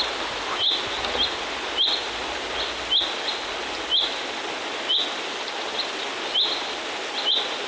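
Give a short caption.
A small bird calling over and over.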